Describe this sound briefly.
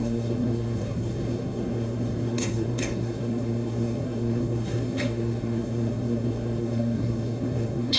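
Zebra finches giving short, loud calls at irregular moments, several in quick runs of two or three, over a steady low hum.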